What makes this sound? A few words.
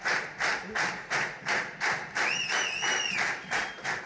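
audience clapping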